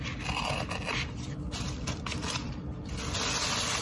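Cardboard corn starch box being handled, its torn top flap rubbed and scraped. There are a few sharp clicks in the first half, then a longer rustling scrape near the end.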